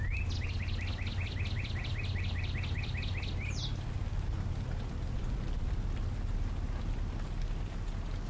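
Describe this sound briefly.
Northern cardinal singing.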